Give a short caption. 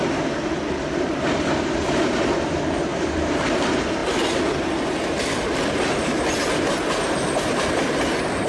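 Ganz-MÁVAG D1 diesel multiple unit passing close by: its diesel engine running under the noise of the wheels.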